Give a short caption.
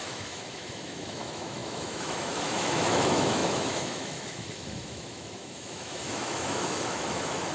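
Small sea waves breaking and washing up a sandy beach.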